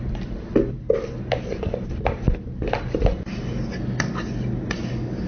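Irregular scrapes and knocks from a steel mixing bowl and utensil as thick sponge-cake batter is scraped out into a paper-lined baking tray; the loudest knocks come about a second and a half and two seconds in.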